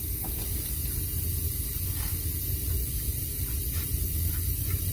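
Steady hiss with a low rumble underneath, and a few faint soft strokes as a cloth wipes down a masked-off car body panel before priming.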